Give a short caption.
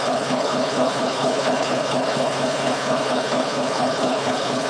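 Steady engine sound from a radio-controlled scale Komatsu wheel loader as it raises a heavy stone block in its bucket.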